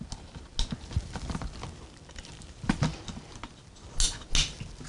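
Small metallic clicks and knocks as an AR rifle's takedown and pivot pins are pushed out of the receiver, with two sharp clicks in quick succession about three quarters of the way through.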